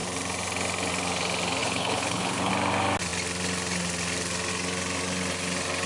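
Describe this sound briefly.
Small single-cylinder engine of a walk-behind gasoline rotary lawn mower, running steadily as the mower is pushed through grass.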